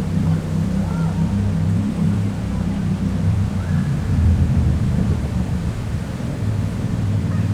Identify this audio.
Soundscapes > Urban
AMBUrbn Large square and fountain with people in the evening, Malmö, Sweden
Recorded 19:18 13/05/25 A summer evening at the large square “Stora Torget”, where people walk past or sit on benches. Some kids make noise, and bicyclists bike over a manhole cover. There’s a fountain streaming nearby. There’s also a few seagulls and doves calling, as well as the urban ambience. Zoom H5 recorder, track length cut otherwise unedited.